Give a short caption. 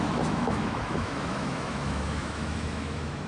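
Road traffic noise.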